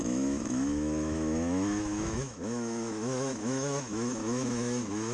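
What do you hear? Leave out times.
Dirt bike engine being ridden hard, its pitch rising and falling again and again with the throttle.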